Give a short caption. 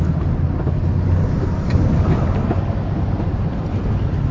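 Low, steady hum of a boat's twin outboard engines idling, with wind on the microphone and water noise over it.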